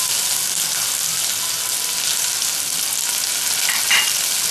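Sliced onion and cumin seeds frying in hot oil: a steady sizzle with small crackles.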